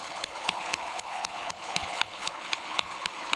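Audience applauding, with one person's sharp claps close to the microphone standing out above the crowd at about four a second.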